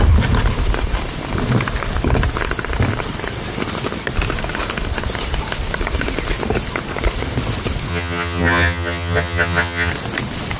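Muscovy ducks pecking at feed on bare ground and dabbling at a water dish: an irregular patter of quick bill clicks and taps, with a cluster of sharper clicks about eight and a half seconds in.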